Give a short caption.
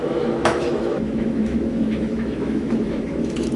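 A steady low hum of several fixed tones, with a few sharp clicks and taps of small objects being handled on a desk.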